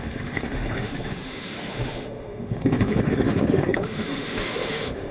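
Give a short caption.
Scuba breathing heard through an underwater camera.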